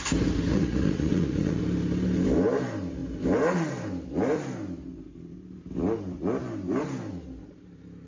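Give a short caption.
Motorcycle engine running through an aftermarket Arrow slip-on silencer with its dB killer removed.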